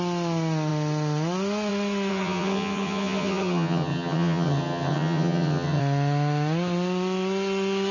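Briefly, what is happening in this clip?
Two-stroke chainsaw cutting into the base of a teak trunk at high revs.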